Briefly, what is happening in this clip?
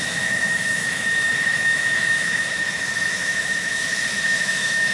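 F-16 Fighting Falcon jet engines running at taxi power: a steady high turbine whine over rushing exhaust.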